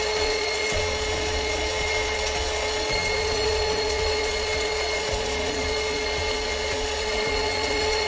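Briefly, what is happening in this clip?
Small handheld electric grinder-blender running, grinding ehu seeds and uda.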